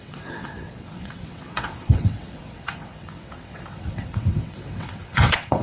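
Plastic parts of a DJI Mavic Air remote controller being handled and pried apart by hand: scattered small clicks and taps, with a soft knock about two seconds in and a sharper click near the end.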